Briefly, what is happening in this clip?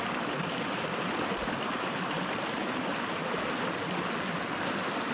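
Small brook running over rocks: a steady, even rush of water.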